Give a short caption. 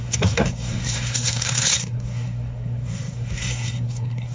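Paper planner pages being handled and rustled on a table.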